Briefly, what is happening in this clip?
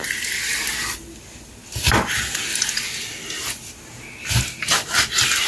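A knife slicing raw chicken breast fillet on a wooden cutting board.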